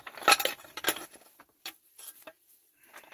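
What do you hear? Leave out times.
A pick striking and prying at stone fill, with loose stones knocking and clinking together.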